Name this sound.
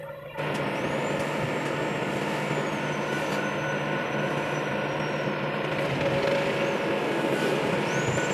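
excavator engine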